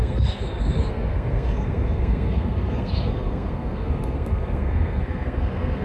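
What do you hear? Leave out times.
Outdoor ambience dominated by wind buffeting the microphone as a steady low rumble.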